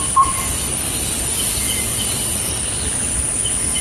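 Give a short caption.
Insect chorus: a steady high buzz.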